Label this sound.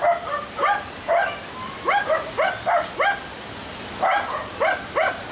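dog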